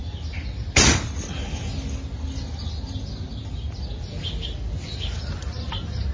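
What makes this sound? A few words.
air rifle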